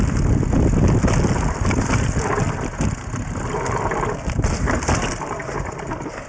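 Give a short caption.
Mountain bike rattling and clattering as it rolls over rough dirt singletrack, with dense clicks over a heavy low rumble.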